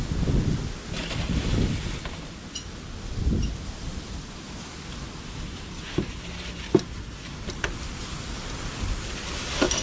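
Wind buffeting the microphone in uneven low gusts, with a few light knocks and scrapes as a bee nucleus box is handled and tilted in the grass.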